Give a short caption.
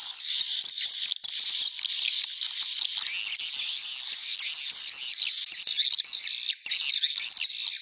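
Swiftlet lure recording: a loud, dense, continuous chorus of swiftlets' high twittering chirps, with a steady thin high tone underneath that drops out now and then. It is the kind of call played in swiftlet nest houses to draw the birds in to roost.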